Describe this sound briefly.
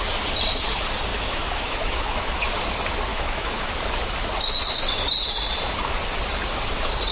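Birds chirping and calling on and off among trees, over a steady hiss of outdoor background noise.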